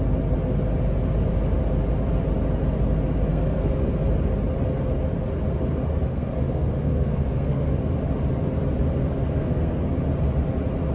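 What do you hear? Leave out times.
Steady engine hum and road rumble of a vehicle driving along at an even speed, heard from inside the vehicle.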